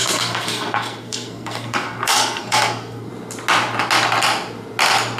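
Wooden Cuisenaire ten rods clacking on a tabletop as they are set down and pushed into a row: about a dozen irregular short knocks, the loudest at the very start.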